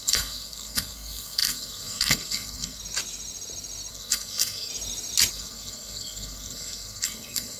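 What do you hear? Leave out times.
Sharp, irregular knocks and clicks, some single and some in quick pairs, over a steady high-pitched chorus of insects.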